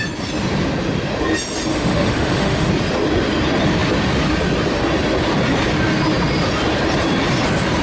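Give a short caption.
Freight train of tank cars and hoppers rolling past close by: a steady loud rumble of steel wheels on rail with clicking over the joints.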